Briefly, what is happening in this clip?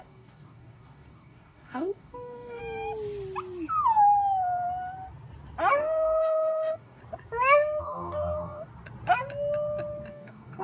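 Dachshund howling.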